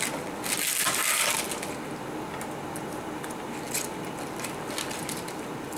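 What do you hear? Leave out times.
Red cabbage leaves being torn off the head and cut with a knife on a wooden chopping board.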